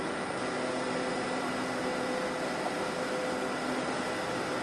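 Steady hum of diesel train engines at a station, with a few constant tones held throughout and no change in loudness.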